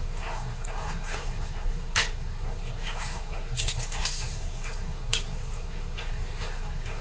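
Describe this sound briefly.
Paper towels crinkling and rustling as they are folded and taped, with scattered small clicks and ticks from handling a roll of Scotch tape. A steady low electric fan hum runs underneath.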